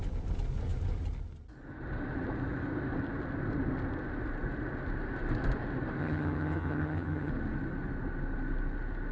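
Steady in-car driving noise picked up by a dashcam: engine and tyre noise on a wet road, with one short knock about five and a half seconds in. The sound changes abruptly about one and a half seconds in, from one car's recording to another's.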